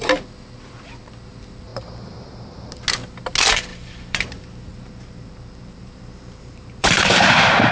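Pump-action shotgun being handled and its slide racked: a few sharp clicks and clacks. Then two loud shots, one nearly seven seconds in and another about a second and a half later, each trailing off slowly, as smoke rounds are fired.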